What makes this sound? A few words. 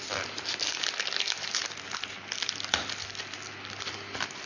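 plastic wrap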